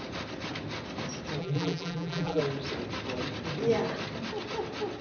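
Zucchini being grated on the coarse side of a hand grater: a steady run of quick, repeated rasping strokes.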